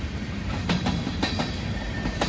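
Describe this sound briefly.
Mixed freight cars of a manifest train rolling past at steady speed: a continuous rumble of steel wheels on rail, with a running clatter of clicks as the wheels cross rail joints.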